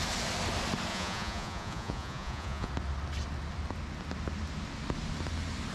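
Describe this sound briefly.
Rain falling steadily on a city street while cars pass on the wet road.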